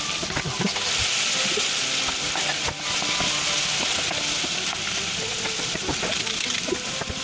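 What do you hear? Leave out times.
Diced pork belly sizzling steadily as it browns in a frying pan, with a wooden spoon stirring it and knocking sharply against the pan many times.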